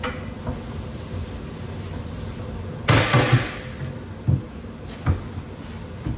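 A wooden kitchen cabinet door bangs shut about halfway through, the loudest sound, with a short ringing tail. Lighter knocks and clatters come before and after it.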